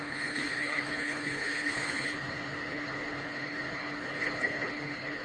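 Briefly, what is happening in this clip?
1/14-scale RC hydraulic Volvo excavator working: a steady whine from its hydraulic pump and drive motors.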